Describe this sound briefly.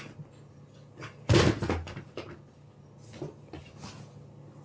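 Clear plastic storage boxes being closed and handled: a run of sharp plastic clicks as a lid is pressed on and latched.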